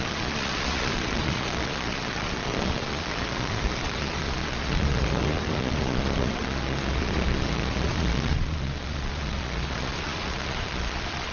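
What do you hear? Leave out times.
Steady heavy rain with thunder rolling.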